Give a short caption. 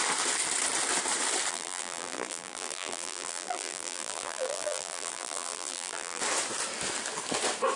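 Wrapping paper crinkling and tearing in a dense, continuous crackle as small dogs rip open wrapped presents.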